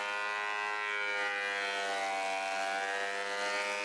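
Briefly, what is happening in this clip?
Fujiyama PP9012 bench planer (thicknesser) running steadily.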